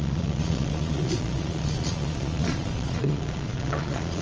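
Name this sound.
cat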